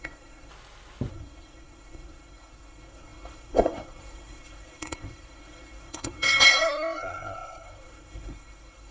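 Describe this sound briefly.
Chicken pieces sizzling as they fry in oil in a pan, with a spoon stirring them and knocking against the pan every so often.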